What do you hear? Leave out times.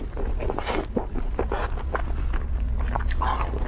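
Close-miked eating sounds: a person chewing and slurping saucy stir-fried noodles and braised meat, with many irregular short clicks and smacks of the mouth. A steady low hum lies underneath.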